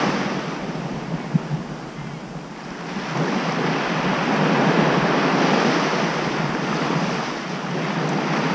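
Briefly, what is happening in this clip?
Small waves breaking and washing up a sandy beach.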